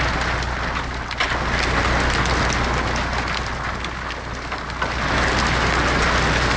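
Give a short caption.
Hail pelting stone paving and plants in a storm, a dense steady patter that swells and eases several times.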